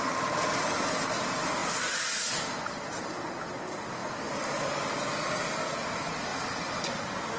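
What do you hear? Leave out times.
A Pierce Velocity fire engine running as it pulls away.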